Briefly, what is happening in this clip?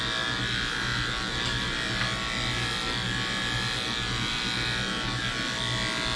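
Electric dog grooming clippers fitted with a #10 blade running steadily while being worked over a dog's coat, trimming the hair smooth.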